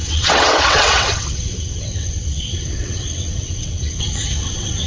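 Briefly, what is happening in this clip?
A steady chorus of insects chirring.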